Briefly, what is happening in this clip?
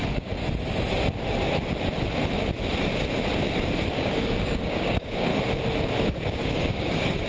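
Steady rush of wind buffeting the onboard camera microphone of an RC airplane in flight, with the faint whine of its motor and propeller sliding in pitch now and then.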